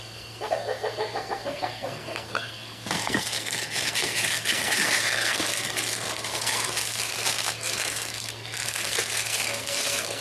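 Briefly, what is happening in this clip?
Crinkling and rustling of filter packaging being handled.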